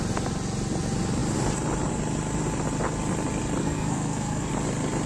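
Motorcycle engine running steadily while riding, with wind and road noise on the microphone.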